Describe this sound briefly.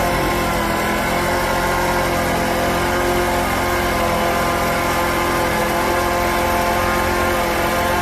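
Petrol lawn mower engine running steadily, its pitch creeping slightly higher over time.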